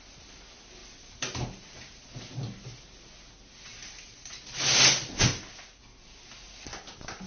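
Plastic waste bin's lid knocking open, then a loud rustle as a removed protective gown goes into the bin's plastic liner, and the lid clapping shut just after.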